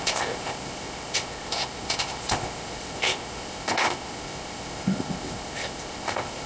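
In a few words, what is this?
clicks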